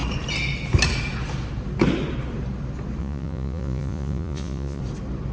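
Badminton rackets striking the shuttlecock: two sharp hits about a second apart, with shoe squeaks on the court floor during the first second. A steady low hum runs under them.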